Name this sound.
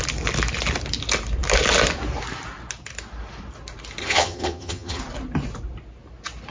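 candy wrapper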